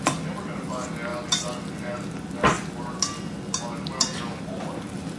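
Wire whisk beating pancake batter in a stainless steel bowl: irregular clinks of the wires against the metal side, with one louder knock about two and a half seconds in, over a steady low hum.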